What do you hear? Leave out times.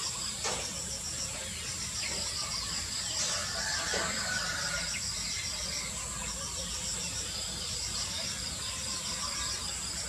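Insects chirping in a steady, high-pitched pulsing trill, with a few faint clicks.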